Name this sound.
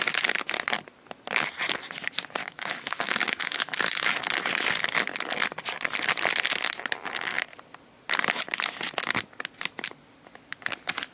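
foil wrapper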